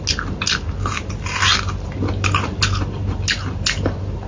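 Biting into and chewing raw green mango close to the microphone: a string of short, crisp crunches at an irregular pace.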